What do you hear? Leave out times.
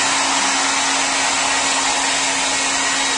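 Electric hair dryer running steadily: a constant rush of air over a low motor hum.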